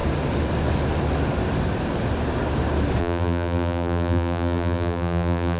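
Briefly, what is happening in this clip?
Motor boats cruising past at low speed.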